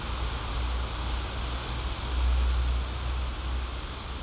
Beermannstr., Alt-Treptow, Berlin - wind in birches, night ambience
night ambience at Beermanstr., wind in birch trees.
(Sony PCM D50, DPA4060)